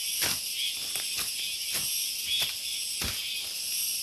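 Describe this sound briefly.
A chorus of insects buzzing in steady, evenly repeating pulses, with scattered sharp clicks and snaps as undergrowth is cut by hand.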